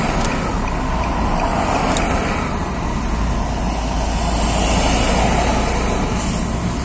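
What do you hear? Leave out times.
Road and engine noise inside a moving car's cabin.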